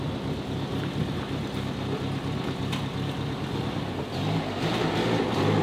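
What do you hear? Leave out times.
A few faint high chirps over a quiet yard.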